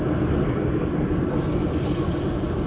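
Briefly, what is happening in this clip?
Steady machine running noise from a laser pipe-welding setup.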